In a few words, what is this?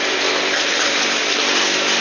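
ambience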